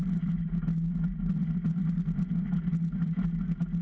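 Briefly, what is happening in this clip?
Runners of a Super DN ice boat sliding fast over clear lake ice, carried through the wooden hull as a loud, steady low hum with a rushing hiss over it.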